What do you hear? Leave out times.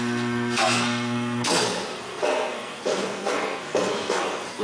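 Electric motor stator energized from the mains: a switch click.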